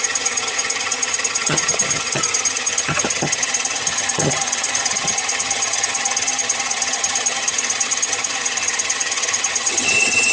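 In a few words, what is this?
metal lathe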